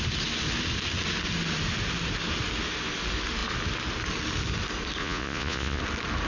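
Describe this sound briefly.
Steady hiss of rain falling on wet pavement, with a few faint scattered ticks of drops.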